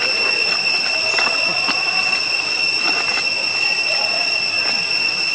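A steady, high-pitched two-tone whine, with a few faint short clicks and rustles over it.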